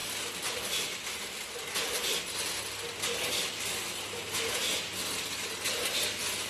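Multihead weigher running with small round biscuits: a steady low hum under a continuous clatter of the biscuits rattling through the stainless-steel feed pans and weigh hoppers, with louder bursts of clatter about once a second.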